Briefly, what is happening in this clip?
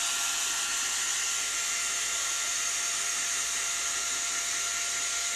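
Hand-held hair dryer running steadily as it blows on a wet shih tzu's coat.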